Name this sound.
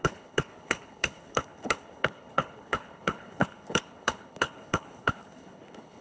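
wood chopping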